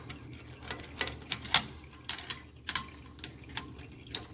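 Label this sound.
hand tool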